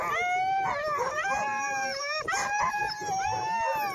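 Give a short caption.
Several harnessed sled huskies howling and yelping in overlapping, drawn-out cries that rise and fall in pitch. This is the excited clamour of sled dogs eager to start running.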